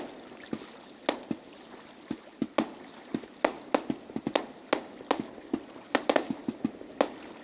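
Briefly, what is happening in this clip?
Fireworks display.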